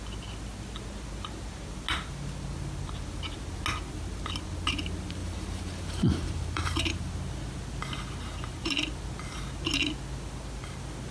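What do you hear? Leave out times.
Sparse, sharp little clicks and taps, about five spread over the stretch, from small hand tools and metal parts being worked while a vintage speedometer is taken apart.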